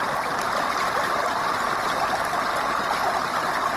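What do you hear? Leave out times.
Small creek flowing: water spilling down a narrow rock chute into a shallow pool, a steady babbling and splashing with small scattered droplet ticks.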